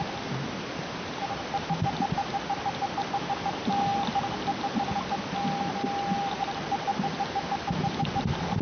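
Muffled sound of water picked up by a submerged camera, with scattered soft knocks and bumps under a faint, steady, rapidly pulsing whine.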